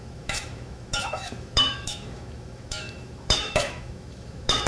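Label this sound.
stirring pot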